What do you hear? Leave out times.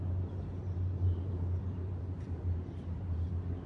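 Formation of Royal Malaysian Air Force jets flying over.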